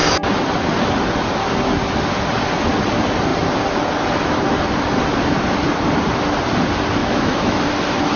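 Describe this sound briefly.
Loud, steady rushing noise of storm wind and heavy seas breaking over a ship, with a faint steady hum underneath.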